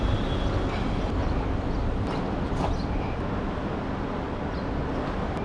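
Steady outdoor street noise: a low rumble of traffic and moving air, with a few faint clicks.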